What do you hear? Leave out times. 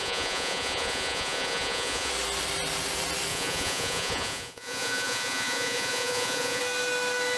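Power tools working an oak board, in three cut-together takes.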